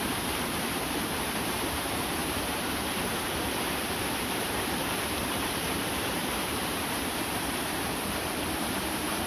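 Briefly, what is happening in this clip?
Waterfall pouring down a rock face and splashing at its foot: a steady, unbroken rush of water.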